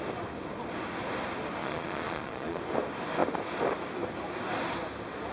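Wind buffeting the microphone over the steady rush of choppy sea water, with a few short louder gusts about three seconds in.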